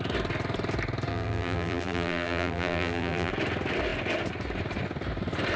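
Motorcycle engine running steadily while being ridden, heard from the rider's seat, with a fast, even pulsing.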